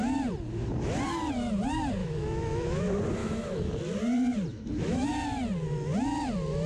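The four Emax 2306RS 2400KV brushless motors of a DQuad Obsession FPV quadcopter whining. Their pitch rises and falls about once a second as the throttle is punched and eased, with a brief drop about four seconds in.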